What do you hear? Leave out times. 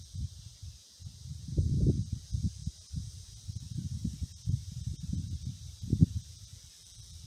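Outdoor field ambience: a steady high hiss of summer insects from the trees, broken by clusters of loud, low, irregular rumbles of wind buffeting the microphone, with quieter stretches in between.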